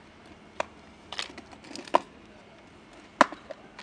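A cat eating dry kibble from a plastic tub: a few sharp, separate crunches and clicks, the loudest about three and a half seconds in.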